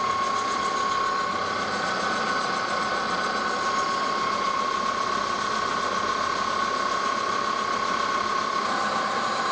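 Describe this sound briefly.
Metal lathe turning down the outside diameter of a ductile cast iron billet, the cutting tool taking a steady cut with a steady high-pitched whine over the running machine.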